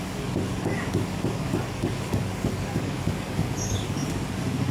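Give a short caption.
Steady low machine hum.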